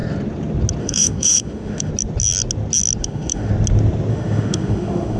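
Fly reel's click drag buzzing in short, irregular spurts as fly line is pulled off the spool.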